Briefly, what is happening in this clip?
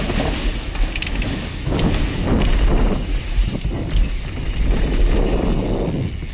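A YT Capra enduro mountain bike running fast down a dirt and rock trail: tyres rolling over dirt and stones while the chain and frame rattle, clattering harder in several rough stretches. Wind buffets the action camera's microphone throughout with a steady low rumble.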